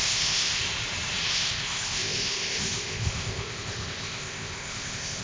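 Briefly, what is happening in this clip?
CNC profile cutter's oxy-fuel torch cutting steel plate, a loud steady hiss of the cutting gas jet blowing through the kerf.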